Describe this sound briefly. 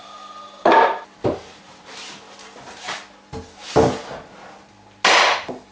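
Wooden mallet striking a wood chisel, chopping out the waste of a mortise in a wooden bench seat.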